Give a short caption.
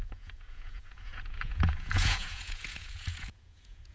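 Riding down through deep powder snow, heard on a body-worn camera.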